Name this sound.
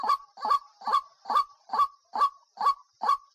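waterhen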